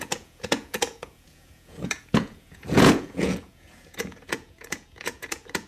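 Irregular metallic clicks and knocks from a car starter motor being dismantled on a workbench, with a ratchet working its bolts. There is a louder rattle about three seconds in.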